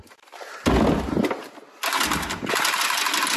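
Milwaukee cordless copper tubing cutter running in three bursts as it cuts through a copper water pipe, with a fast rattling buzz; a short burst, then two longer runs from about half a second in, with brief stops between.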